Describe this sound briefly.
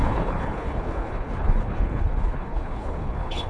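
Steady wind rushing over the microphone and road noise from a Honda Vario 125 scooter riding at a constant pace, its engine running underneath.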